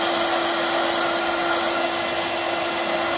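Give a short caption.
Handheld hot-air dryer blowing steadily over a painted styrene panel to dry the paint, with a steady motor hum under the rush of air.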